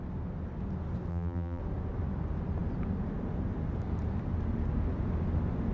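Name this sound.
boat engine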